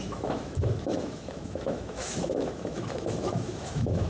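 Irregular knocks and bumps of people sitting down at a table set with microphones: chairs moving and the table and microphones being jostled.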